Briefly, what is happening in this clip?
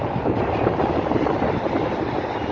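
Steady highway traffic noise from passing cars and buses, mixed with wind buffeting the microphone.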